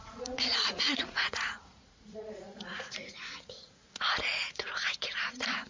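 A person whispering in two short stretches, with quieter spoken words between them.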